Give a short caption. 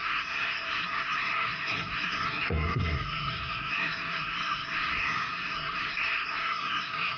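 Frog chorus: many frogs calling together in rapid, overlapping repeated calls that go on without a break.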